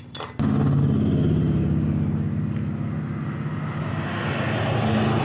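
A motor running with a steady low rumble, cutting in suddenly about three-quarters of half a second in and then slowly dipping and swelling in level.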